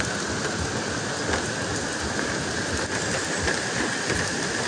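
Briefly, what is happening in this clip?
Steady heavy rain falling on grass, ivy leaves and a puddled track, with scattered small drips.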